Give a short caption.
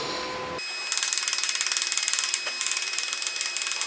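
Stick (shielded metal arc) welding on cast iron with a nickel-iron electrode from an inverter welder: a steady crackling, sizzling arc with a thin high whine. It is heard in several cut-together stretches.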